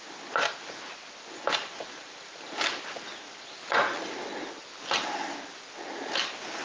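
Chef's knife slicing a crisp-skinned fried chicken thigh into strips, each cut ending in a sharp knock of the blade on a plastic cutting board: seven cuts, about one a second.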